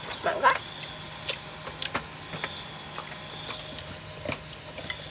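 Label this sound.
insect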